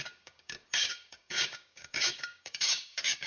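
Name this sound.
metal file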